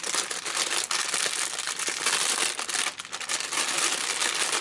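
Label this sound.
plastic bag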